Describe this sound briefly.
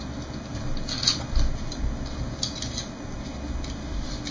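Scattered small clicks and taps of hands handling a disassembled LCD monitor's circuit boards and cable connectors.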